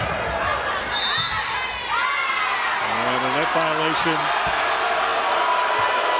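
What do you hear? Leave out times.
A volleyball bounced repeatedly on a hardwood court before the serve, with short high sneaker squeaks.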